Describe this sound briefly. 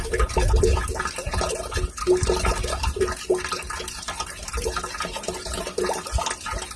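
Water trickling from a spout into a stone water basin, with irregular plinking splashes that ring with a hollow tone.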